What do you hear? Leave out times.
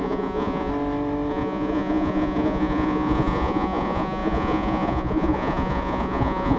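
BMW E36 M3 straight-six with an aftermarket intake and X-pipe, heard from inside the cabin, pulling hard through the gears.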